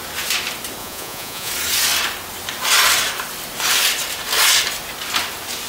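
Hand-forged 52100 steel knife slicing a sheet of paper, a few short, faint papery swishes. The edge, dulled by cardboard cutting so that it no longer shaves, still cuts the paper.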